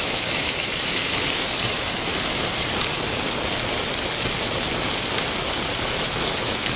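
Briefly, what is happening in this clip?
VEX robot harvester running: its motors drive a plastic tread-link conveyor belt, a steady dense mechanical clatter with a few sharp clicks.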